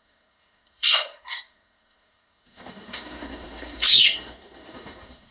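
Alexandrine parakeet calling: a loud squawk sliding sharply down in pitch about a second in, then a short clipped note. Midway comes a stretch of rustling with a click, and a second loud falling squawk, the loudest sound, about four seconds in; another short note ends it.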